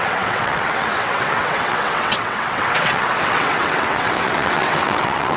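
Steady rush of road traffic noise, with two short sharp clicks about two and a half and three seconds in.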